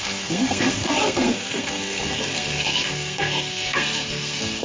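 Chopped bitter gourd frying in hot oil in a steel wok, sizzling steadily, just after it has gone in with the shallots, garlic and chilli. A metal spatula scrapes and clinks against the wok again and again as it is stirred.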